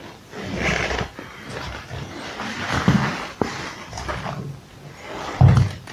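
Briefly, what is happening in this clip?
Small containers being shifted and set down on a laminate floor.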